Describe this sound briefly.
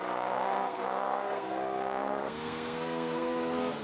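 Yamaha Ténéré 700's parallel-twin engine revving hard and changing gear as the bike is ridden past several times.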